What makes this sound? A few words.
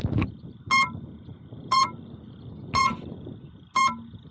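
drone buzzer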